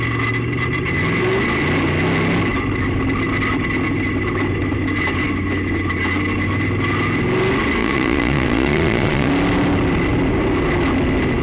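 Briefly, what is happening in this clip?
Midwest Modified dirt-track race car's V8 engine at racing speed, heard from inside the cockpit: very loud, its revs climbing and falling back again and again through the laps.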